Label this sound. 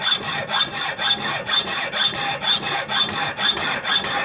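hacksaw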